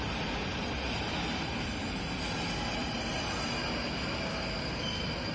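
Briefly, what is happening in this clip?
London Underground Northern line 1995 Stock train running into the platform and braking to a stop: a steady rumble and rush of wheels on rail.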